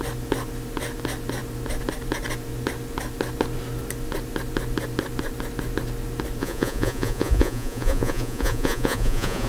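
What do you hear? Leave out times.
Derwent Drawing Pencil scratching on paper in many quick, irregular strokes, with a faint steady hum underneath.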